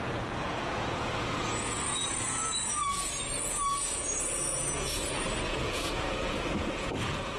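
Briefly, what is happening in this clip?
Peterbilt garbage truck with a New Way Roto Pac automated side-loader running, the engine drone joined by hydraulic whine as the arm grabs, lifts and tips a wheeled cart. Knocks and clanks of the cart and arm come at several points.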